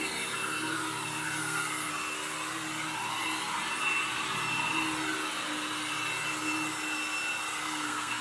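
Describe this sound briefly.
Orange upright vacuum cleaner running steadily as it is pushed over carpet: an even motor hum with a high whine held over it.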